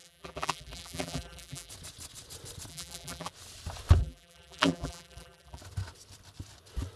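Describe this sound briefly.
Plastic bottom case of an Acer Aspire laptop being pried open: irregular sharp clicks and snaps as the case clips let go, mixed with knocks from handling the laptop.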